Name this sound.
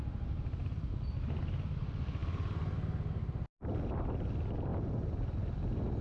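motorcycle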